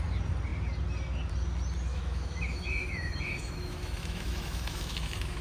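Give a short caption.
Outdoor ambience.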